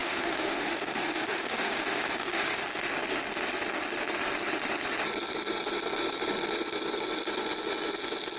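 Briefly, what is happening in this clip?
Stick-welding arc of a 3/32-inch 7018 low-hydrogen rod on a Yeswelder Flux 135 Pro at 85 amps, crackling.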